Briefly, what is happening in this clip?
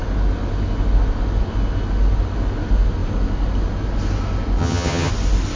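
Steady low hum of running workshop machinery.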